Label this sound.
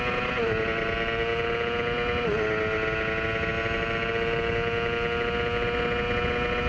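motorcycle engine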